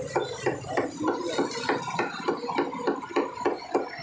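A butcher's cleaver chopping mutton into mince on a wooden log block, a steady run of blows at about three a second.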